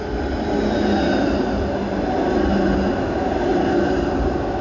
Sound effects > Vehicles
tram rain 15
motor, tram